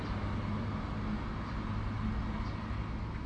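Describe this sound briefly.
A car engine running as it passes on the road.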